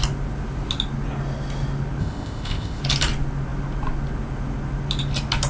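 Computer keyboard keys and mouse buttons clicking sparsely: a few single clicks, then a quick run of several near the end, over a faint steady low hum.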